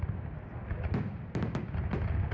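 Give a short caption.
Aerial firework shells bursting in quick, irregular succession.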